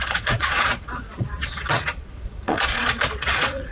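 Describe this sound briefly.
Nerf blaster being worked: sharp mechanical clicks and short sliding rasps.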